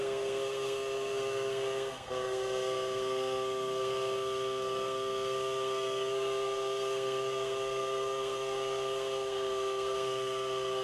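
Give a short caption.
MBK 51 Magnum moped's 49 cc two-stroke single engine held at high revs under way, a loud steady drone on one pitch.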